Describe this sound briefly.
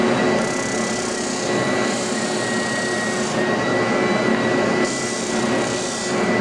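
Spindle sander running with a steady high whine, the corners of a small wooden box pressed against the sanding drum in repeated short rasping passes.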